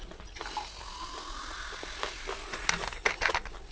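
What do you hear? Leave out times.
Coca-Cola poured from a plastic bottle into a glass.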